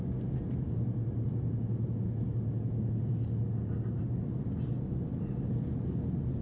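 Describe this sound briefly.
Steady cabin drone of an Embraer 145 regional jet in flight: its two rear-mounted turbofans and the airflow over the fuselage make a low, even hum.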